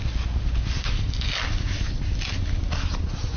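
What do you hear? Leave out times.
Bubble-wrap bag and foam packing sleeve rustling as they are handled and opened.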